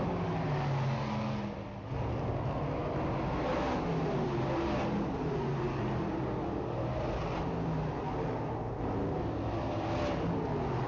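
A pack of open-wheel dirt-track race cars (big-block and 358 small-block V8 modifieds and sportsman cars) running together on the track. Their engines sound as a loud, continuous blend, with pitches rising and falling as the cars rev up and back off.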